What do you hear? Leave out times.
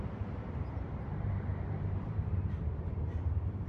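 Steady low outdoor rumble.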